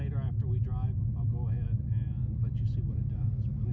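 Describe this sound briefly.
Modified LS7 427 (7.0-litre) V8 of a C6 Corvette idling steadily just after a cold start, heard from inside the cabin: it started right up as it should when cold.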